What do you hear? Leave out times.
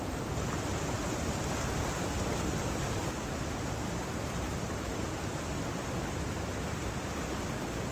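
Rapids on the Tully River: a steady rush of white water pouring over and around boulders.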